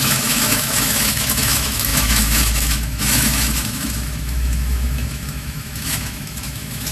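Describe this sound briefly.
Plastic zip bag crinkling and rustling as it is opened and a bunch of enoki mushrooms is pulled out.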